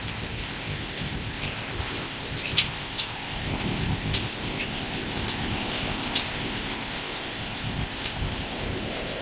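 Heavy rain falling steadily, a constant hiss with scattered sharp ticks of drops striking nearby surfaces.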